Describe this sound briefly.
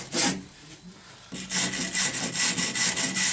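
A hand brush scrubbing along a rough-sawn wooden roof beam in rapid back-and-forth strokes.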